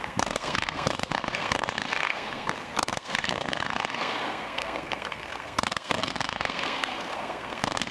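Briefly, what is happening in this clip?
Fireworks going off without pause: a dense, continuous crackle of bursting stars, cut by many sharp pops and bangs.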